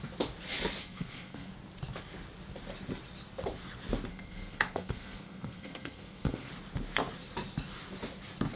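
Thin wooden rolling pin rolling pizza dough out on a floured worktop: soft rubbing with scattered light clicks and knocks at irregular intervals, over a low steady hum.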